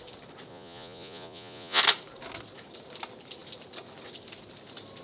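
Nikon D850 camera shutter firing a quick pair of frames about one and a half seconds in, a short sharp double click. Faint scattered ticks fill the rest.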